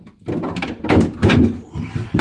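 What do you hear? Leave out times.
Plastic evaporator cover panel at the back of a refrigerator's freezer compartment being worked loose and pulled down, knocking and scraping against the plastic liner in a quick run of thunks and rattles.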